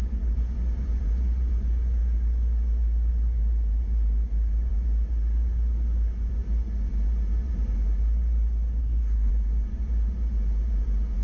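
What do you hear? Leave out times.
Steady low rumble of an off-road vehicle driving slowly along a dirt trail: engine and tires, with no changes in pace.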